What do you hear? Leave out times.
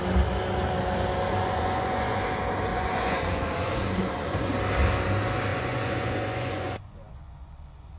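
Sherp amphibious off-road vehicles' diesel engines running under load and revving up and down.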